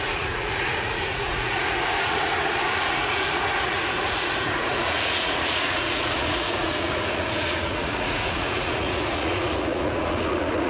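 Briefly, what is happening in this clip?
Jet airliner engines running loud and steady.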